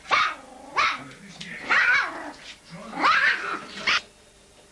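German shepherd barking: five barks about a second apart, stopping suddenly a little after four seconds in.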